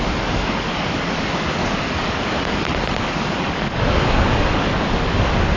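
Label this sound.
outdoor ambience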